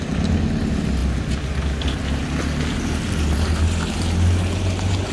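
Mitsubishi Pajero's engine running at low speed as it tows an empty car trailer around to turn: a steady low rumble that swells a little in the middle.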